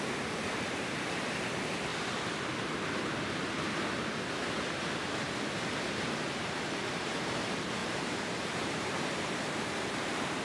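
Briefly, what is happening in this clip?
Ocean surf breaking along the beach: a loud, steady rushing wash with no distinct single crashes.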